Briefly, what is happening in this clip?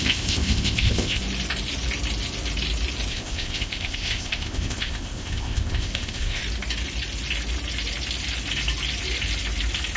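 Hot oil sizzling steadily in a wok around a frying tofu-and-egg fritter.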